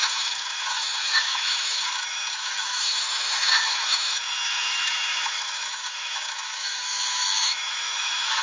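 A 5/8 bowl gouge cutting across the face of a spinning spalted beech bowl blank on a wood lathe, truing it flat: a steady scraping hiss as shavings peel off, rising and easing a little as the cut moves. A faint steady hum from the lathe runs underneath.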